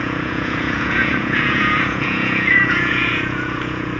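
ATV engine running at a steady cruise, with gusty wind noise on the microphone.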